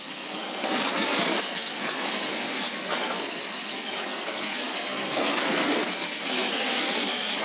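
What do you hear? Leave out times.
LC-ZX25 carton packing machine and its bottle conveyor running steadily.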